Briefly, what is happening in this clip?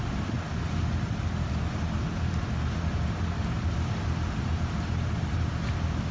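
Boat engine running steadily, a continuous low drone with some wind and water noise.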